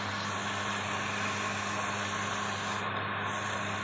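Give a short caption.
Electric motor of a belt-driven wood lathe running with a steady hum, while the spinning wooden spindle is sanded by hand, giving a steady rubbing hiss.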